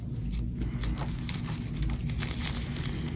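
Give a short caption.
Steady low room hum with faint scattered clicks and rustles from handling surgical instruments and gauze while a wound is stitched.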